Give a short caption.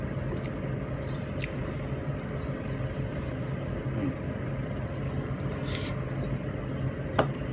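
Eating by hand: chewing, with small wet clicks and smacks of lips and fingers picking at chicken rendang and rice on a plate, over a steady low hum.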